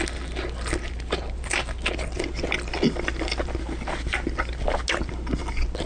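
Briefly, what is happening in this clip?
Close-miked chewing of a bite of Domino's Brooklyn-style pepperoni pizza, the crust crunching in short, irregular crackles.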